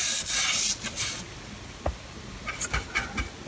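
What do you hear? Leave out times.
Foam brush scrubbing oil-based primer onto a rough, rusty cast iron drain pipe.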